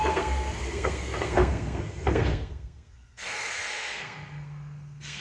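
The sliding doors of an Odakyu 8000 series train closing: a two-tone door chime fades out, the doors run shut with thuds about a second and a half and two and a half seconds in, then a short hiss of air from the pneumatic door engines. A low steady hum starts about four seconds in.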